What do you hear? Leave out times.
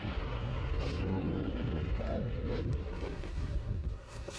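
Wind buffeting the microphone over the rumble of an electric Onewheel board rolling on pavement.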